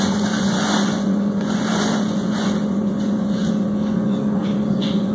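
Plastic wrapping rustling and crinkling in irregular swells as it is pulled off a stainless-steel pot, over a steady low hum.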